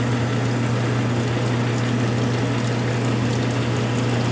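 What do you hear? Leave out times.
Wilton horizontal bandsaw running steadily as its blade feeds down through metal stock, coolant flowing over the cut: a constant motor hum under a wash of flowing coolant.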